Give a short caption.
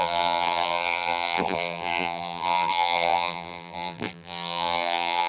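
Toy lion and black bear animal figures scraping and rustling against artificial grass as they are pushed and tumbled over each other, with a scattering of sharp clicks where the figures knock together or hit the turf.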